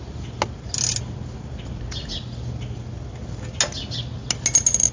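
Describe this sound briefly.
Socket ratchet clicking and clinking against metal while tightening an exhaust manifold bolt.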